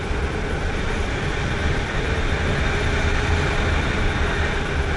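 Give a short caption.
Steady wind rush and low rumble on the camera's microphone as a paraglider flies.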